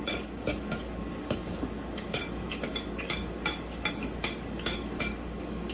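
Metal fork clinking and scraping against a plate while cutting into a fried pork chop, a run of sharp clinks about three a second.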